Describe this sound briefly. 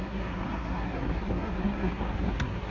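Docklands Light Railway train slowing into a station, heard from inside the front of the carriage: a low rumble of wheels on the track under a whine from the electric traction drive that falls slowly in pitch as the train brakes.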